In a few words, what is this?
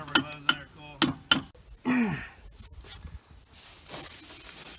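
wrench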